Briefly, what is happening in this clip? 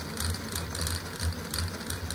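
Custom CoreXY 3D printer printing at high speed (600 mm/s, 80,000 mm/s² acceleration): its stepper motors buzz and whine in quick, constantly changing bursts as the belt-driven toolhead darts back and forth.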